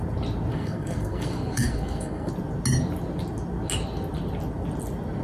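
A fork twirling spaghetti on a plate: faint soft squishing with a few light clicks of the fork against the plate, the sharpest about one and a half and two and a half seconds in.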